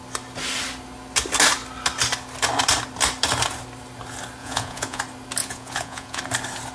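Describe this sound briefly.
Irregular clicks, taps and light metallic rattles of a Sony CCD-TRV128 Hi8 camcorder's thin sheet-metal cassette holder being pressed, flexed and bent out by hand to stop the cassette sticking, with a few louder snaps. A faint steady low hum runs underneath.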